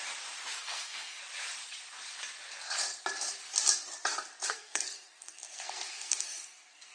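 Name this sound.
spoon and bowl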